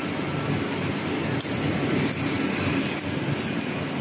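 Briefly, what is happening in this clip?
Steady din of plywood-factory machinery: an even rushing noise with a low hum underneath.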